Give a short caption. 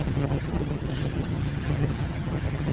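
Wind buffeting the microphone at the open window of a passenger ferry under way, over the boat's steady running noise and the rush of water.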